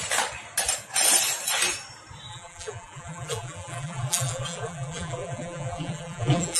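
Metal hand tools clinking and tapping against a Honda Activa engine's cylinder head and bolts as parts are fitted, with several sharp clinks. A low steady hum runs underneath from about two and a half seconds in.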